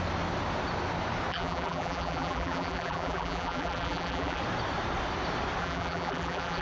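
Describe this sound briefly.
Steady outdoor background hiss.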